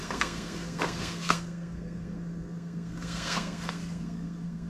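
A few soft footsteps and taps over a steady low hum.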